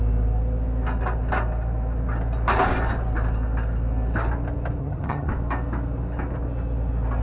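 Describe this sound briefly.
JCB JS130 tracked excavator's diesel engine running steadily, heard from inside the cab, with a hydraulic whine that comes and goes as the arm works. Scattered knocks and clunks come from the bucket digging a trench.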